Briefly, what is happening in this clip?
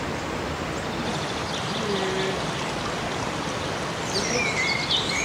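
Shallow mountain stream running over rocks in a steady rush of water, with birds chirping briefly now and then.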